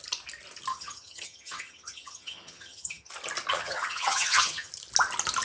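Water splashing and trickling as wet hands rub it through a doll's hair to rinse the hair product out, louder about three and a half seconds in.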